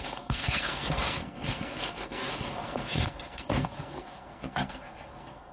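Handling noise: rustling, then a few sharp knocks and clicks about three and five seconds in.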